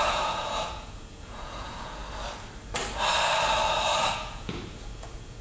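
Two long audible breaths, one at the start and one about three seconds later, each lasting about a second, performed as part of a written breathing score.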